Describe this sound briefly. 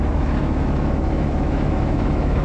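The inboard engine of a 1970s canal cruiser running steadily under way, heard from inside the cabin, with a loose floorboard rattling over the drone.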